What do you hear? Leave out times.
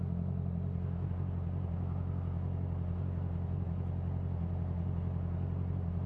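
Honda CBR650F's inline-four engine idling steadily.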